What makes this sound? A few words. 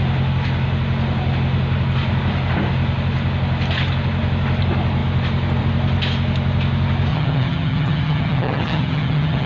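motor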